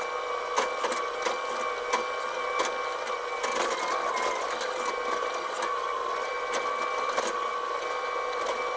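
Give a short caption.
Excavator's engine and hydraulics running steadily with a constant whine, heard from inside the cab; the whine wavers briefly a couple of times. Scattered clicks and knocks as the bucket works the soil.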